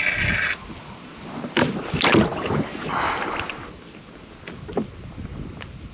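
A hooked pike fighting close to a kayak: the spinning reel's drag buzzes briefly as line pays out, then come loud splashes and knocks as the fish thrashes at the surface, the loudest about two seconds in, and a further splash of water a second later.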